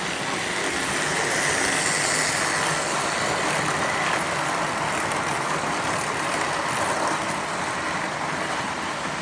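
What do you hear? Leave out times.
Märklin H0 model trains running on K-track.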